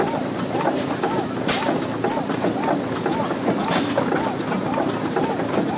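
International Harvester 10-horse Mogul antique gas engine running, with a sharp firing crack twice, about two seconds apart, and a rhythmic rising-and-falling squeak about twice a second between them.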